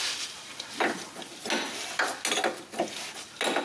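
Metal wrench and gloved hands working on the cap of an inline oil filter housing as it is threaded back on: a handful of irregular clicks and taps with some rubbing between.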